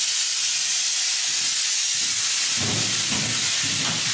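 Steady, loud, high hiss from the EP20 electric locomotive's machine-room equipment, with low knocks and rumbles joining in from about three seconds in.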